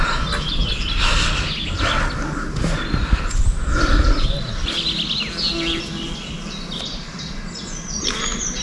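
Birds chirping and calling in the woods, over a low rumble that dies down about halfway through.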